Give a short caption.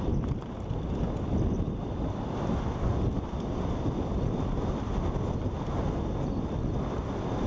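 Wind buffeting the helmet camera's microphone on a fast mountain bike descent, with the tyres rumbling and rattling over a loose gravel dirt track.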